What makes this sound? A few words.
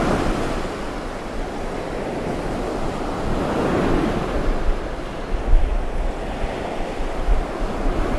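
ocean waves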